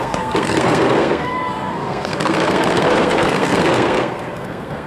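Fireworks display: shells bursting and crackling over the water in a dense, continuous barrage that eases off about four seconds in.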